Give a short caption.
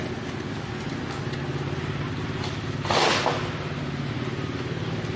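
A steady low motor hum.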